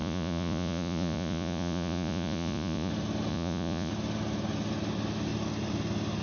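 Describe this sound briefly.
Truck-mounted water well drilling rig running steadily while drilling: a constant engine drone under a rushing noise from water and cuttings spraying out at the borehole.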